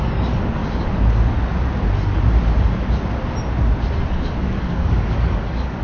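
Steady, uneven low rumble of city street traffic.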